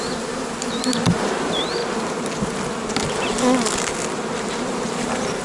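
Honeybee colony buzzing steadily from an open hive, the bees agitated by the inspection. A single sharp knock about one and a half seconds in.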